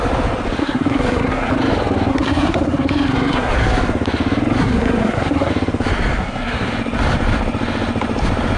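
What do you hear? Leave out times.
CFMoto ATV engine running, its revs rising and falling a few times while the quad is stuck.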